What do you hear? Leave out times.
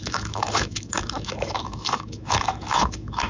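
Slime and clay squeezed and stretched by hand, giving irregular sticky clicks and small pops.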